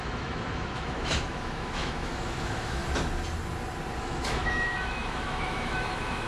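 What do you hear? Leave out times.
Keihan electric commuter train running on the line and braking into a station: the motor whine falls in pitch as it slows, over a steady running rumble.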